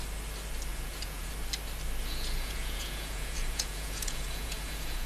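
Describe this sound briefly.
Small clicks, taps and brief scrapes of a Vodafone SureSignal femtocell's plastic case and circuit-board parts being handled and fitted back together.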